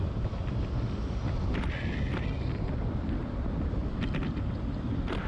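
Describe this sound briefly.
Street ambience recorded from a moving bicycle: a steady rumble of road and wind noise on the microphone with traffic around, broken by a few sharp clicks and rattles.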